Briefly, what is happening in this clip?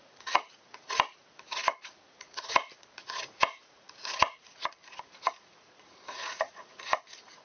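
Civivi Bullmastiff folding knife chopping an onion on a wooden cutting board.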